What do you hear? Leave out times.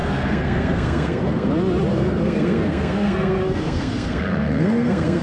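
Several motocross dirt bike engines revving on the track, their overlapping pitches rising and falling as the riders open and close the throttle.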